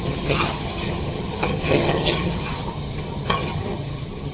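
A spoon stirring diced raw mango pieces coated in spices in a pot, making rough scraping swishes, with a couple of sharp clicks of the spoon against the pot.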